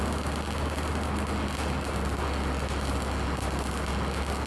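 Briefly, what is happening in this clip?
Stick (shielded metal arc) welding.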